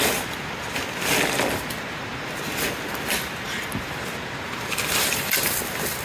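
Nylon tent fabric rustling in several swells as a Coleman instant pop-up tent is unfolded and its frame raised, with three sharp clicks from the frame poles, the second the loudest.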